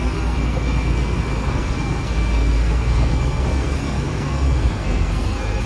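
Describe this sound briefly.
Hong Kong double-decker electric tram running along the street rails, heard from on board: a steady low rumble with a steady high whine above it, and street traffic around.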